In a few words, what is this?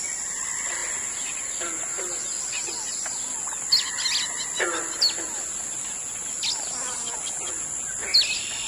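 birds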